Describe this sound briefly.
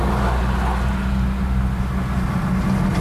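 Car engine and tyre noise heard from inside the cabin while driving on a highway, a steady low drone. Oncoming trucks and cars pass by with a brief whoosh several times, one of them with a high whistling tone.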